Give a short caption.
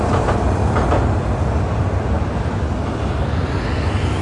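Road traffic.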